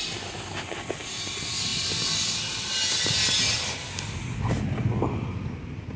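Handling noise from a handheld phone being moved about: rubbing and knocking on its microphone, with swelling hiss and a few scattered clicks over a low rumble.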